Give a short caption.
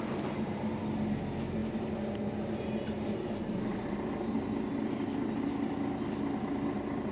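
Mercedes-Benz Citaro facelift city bus engine idling steadily at a stop.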